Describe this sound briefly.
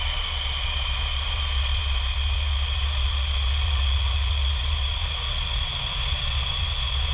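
English Electric Lightning's twin Rolls-Royce Avon turbojets running during a taxi run, heard from inside the cockpit: a high turbine whine over a deep rumble.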